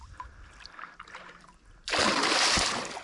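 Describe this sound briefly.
A hooked peacock bass (tucunaré) thrashing at the surface beside a kayak while being played on rod and line: faint water lapping.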